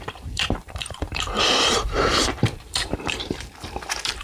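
Close-miked chewing of beef curry and rice: wet mouth clicks and crunching, busiest around the middle.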